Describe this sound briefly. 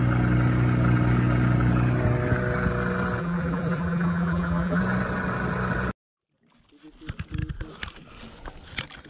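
Boat's outboard motor running steadily under way with water noise, shifting speed a couple of times.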